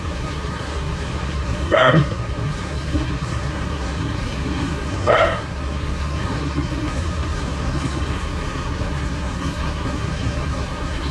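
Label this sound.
dog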